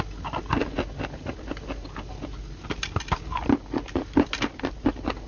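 Close-up crunching of a round slab of chalk being bitten and chewed: sharp, crisp cracks and crumbling, scattered at first and coming thick and fast from about two and a half seconds in.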